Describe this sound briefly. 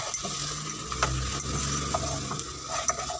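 Onions and tomato sizzling loudly in oil in a non-stick pot.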